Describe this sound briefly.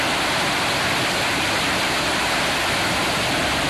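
Fountain jets splashing into the basin: a loud, steady rush of falling water.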